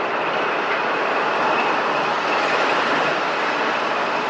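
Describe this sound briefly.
Steady road and engine noise heard inside a moving vehicle's cabin, tyres running on asphalt at a constant speed.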